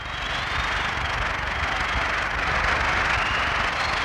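Audience applauding, a steady patter of many hands clapping that starts suddenly.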